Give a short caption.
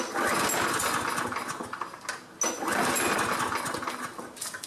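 Toro Recycler walk-behind lawn mower's small four-stroke engine being pull-started.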